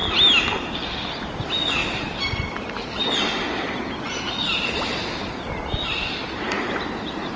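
Ducklings peeping: short high chirps that bend downward, repeating every second or so over a faint steady hiss.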